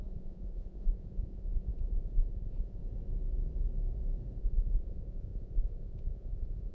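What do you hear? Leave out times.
Land Rover Discovery 3 driving on beach sand, heard from inside the cabin: a steady, loud, low rumble of engine and tyres, with a few brief sharp noises over it.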